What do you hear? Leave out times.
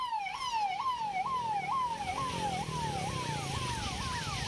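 Police sirens.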